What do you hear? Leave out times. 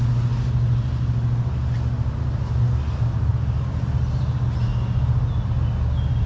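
Steady low rumble of traffic on a nearby highway.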